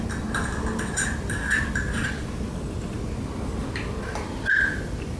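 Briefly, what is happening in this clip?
Small metal and plastic clicks and scrapes of a pig saddle rifle clamp and its tripod adapter plate being handled and fitted together, with short squeaks.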